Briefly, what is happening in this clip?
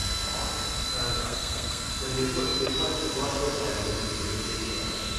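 Eachine E129 RC helicopter flying.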